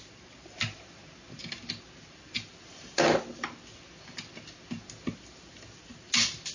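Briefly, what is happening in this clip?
Irregular sharp metallic clicks and clinks from a screwdriver and pry tool working the nickel strips loose from the cells of a DeWalt FlexVolt lithium-ion battery pack.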